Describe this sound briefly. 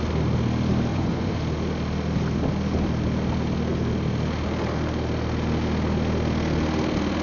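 Norman 20 motor cruiser's engine running steadily under way, with a constant rushing noise over its low note.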